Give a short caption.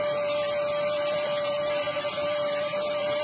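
Wet/dry shop vacuum running steadily: a constant motor whine over a hiss of rushing air.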